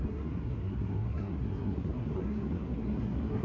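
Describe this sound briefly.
Running noise of a Yokohama Municipal Subway 4000-series train, heard from inside the car in a tunnel: the rumble of wheels on rail and the car body.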